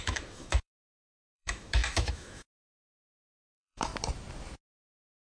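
Three short bursts of sharp clicks and crackles, each under a second long, separated by dead silence.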